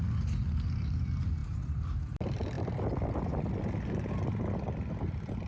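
Wind buffeting the microphone in a steady low rumble, joined about two seconds in by footsteps crunching on railroad gravel ballast.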